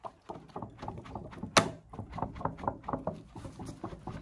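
Hand fan flapping rapidly over a wood fire to fan the flames, several quick strokes a second. One sharp crack about two seconds in stands out as the loudest sound.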